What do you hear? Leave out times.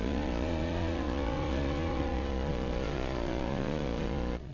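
Polaris GENERAL 4 1000's 999 cc parallel-twin engine running through an HMF Titan dual full exhaust, revving and accelerating hard with its pitch rising and falling again and again. The sound changes abruptly several times, as between separate runs.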